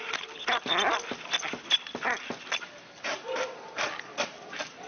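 A dog tearing at a couch's upholstery and stuffing: a quick run of sharp ripping and snapping noises, with a few short cries from the dog mixed in.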